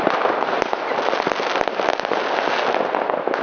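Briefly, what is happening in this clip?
Many consumer fireworks and firecrackers going off at once: a dense, continuous crackle of bangs and pops.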